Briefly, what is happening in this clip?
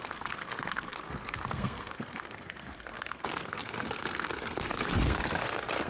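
Rain falling steadily, with many small drops ticking on a surface.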